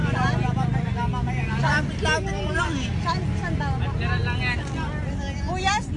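Voices talking over the steady low rumble of a jeepney's engine, heard from inside the passenger cabin.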